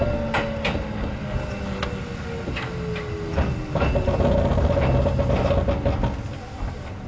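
Kintetsu 1810 series electric train heard from inside the car: the traction motor and gear whine slides steadily down in pitch as the train slows. Wheels click over rail joints under a constant low running rumble.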